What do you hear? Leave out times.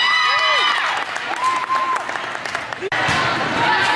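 Gym sounds of a girls' volleyball rally. Sneakers squeak on the hardwood court, the ball thuds off hands and arms now and then, and players and spectators call and shout.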